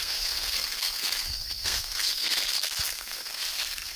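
Footsteps crunching and rustling through dry leaf litter on a forest floor, in irregular steps, over a steady high-pitched insect drone.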